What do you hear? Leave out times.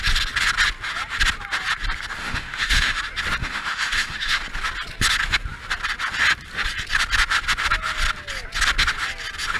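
Clothing rustling and rubbing against a body-worn camera's microphone as the wearer bends and shuffles along, a dense continuous scratchy noise. Faint children's shouts are heard underneath.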